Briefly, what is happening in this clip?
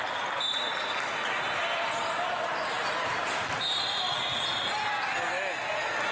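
Din of a busy indoor volleyball hall with many courts in play: crowd and player voices and volleyballs being hit and bouncing on the floor, echoing in the large room.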